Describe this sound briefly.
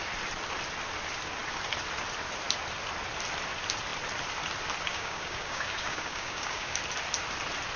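Heavy rain falling steadily: an even hiss of rain with many sharp ticks of individual drops striking close by.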